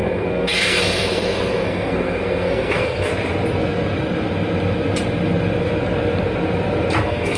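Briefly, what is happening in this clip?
Train restroom toilet with a stainless-steel bowl being flushed.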